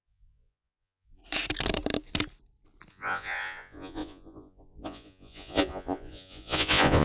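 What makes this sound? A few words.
camera handling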